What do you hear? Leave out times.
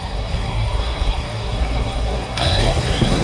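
3DR Solo quadcopter's electric motors and Master Airscrew propellers spinning up from rest with a rising whine that settles to a steady idle.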